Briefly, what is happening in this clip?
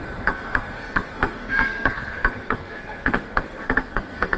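Table tennis ball clicking.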